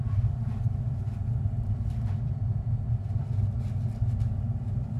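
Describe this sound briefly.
A steady low rumble, with a few faint rustles and scratches.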